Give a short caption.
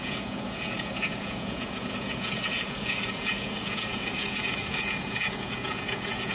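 Hardened steel block dragging on a steel saw blade spinning on a turntable platter.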